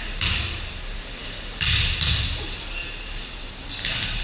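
Basketball bouncing on a gym court: a few thuds, the loudest just under two seconds in. Sneakers give short high squeaks on the floor.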